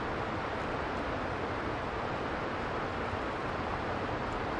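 Steady, even outdoor background hiss with no distinct sounds standing out.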